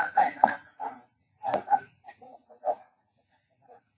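A person's voice speaking in short phrases, the words not made out, falling silent about three seconds in.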